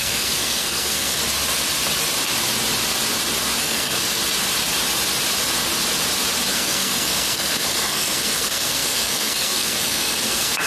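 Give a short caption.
Steady, even hiss like falling rain.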